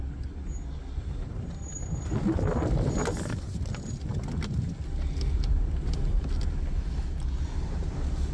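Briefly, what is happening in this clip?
Off-road vehicle crawling along a rough dirt trail, heard from inside the cabin: a steady low rumble of engine and tyres on dirt.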